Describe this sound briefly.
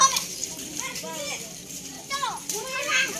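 Several children's voices calling and chattering in short, scattered shouts, with no clear words.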